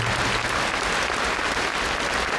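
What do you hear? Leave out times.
Theatre audience applauding steadily.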